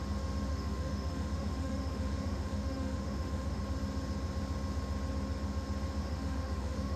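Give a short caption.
Diesel locomotive engine running steadily.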